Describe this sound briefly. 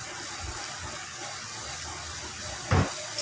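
Pot of chicken broth simmering on a gas stove: a steady bubbling hiss, broken by a handful of sharp clicks.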